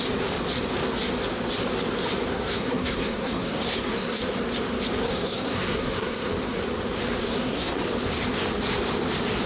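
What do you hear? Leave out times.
Honeybees from an opened hive humming steadily, with many short, light ticks scattered through the hum.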